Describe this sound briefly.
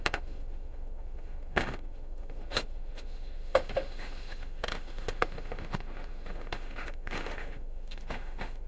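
Food packaging being handled: irregular rustling, crinkling and tearing in short bursts, over a steady low hum.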